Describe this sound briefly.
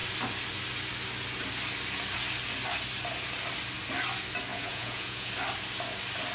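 Sliced onions sizzling in hot oil in a non-stick frying pan as a slotted metal spatula stirs them.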